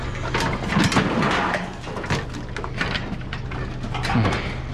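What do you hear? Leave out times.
Irregular knocks, rattles and scrapes of a load of scrap being shifted and roped down on a pickup truck bed, over a steady low hum.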